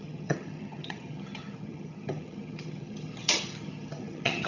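Plastic squeeze bottle of sauce being handled over a glass bowl: a few soft clicks and taps, then a short hissing squirt about three and a half seconds in and one more click. A steady low hum runs underneath.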